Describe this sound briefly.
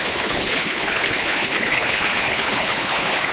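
Small, fast-flowing stream running over rocks and shallow riffles: a steady rush of water.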